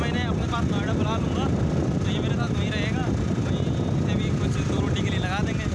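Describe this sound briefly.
Steady rumble of wind and engine noise on a phone microphone carried on a moving motorcycle, with men's voices talking over it at intervals.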